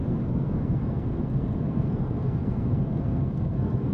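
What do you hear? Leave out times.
Cabin noise of an Airbus A330 with Rolls-Royce Trent 700 engines descending on approach: a loud, steady rumble of the engines and airflow over the fuselage, with a faint steady hum.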